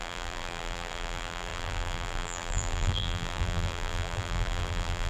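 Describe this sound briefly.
Outdoor woodland ambience.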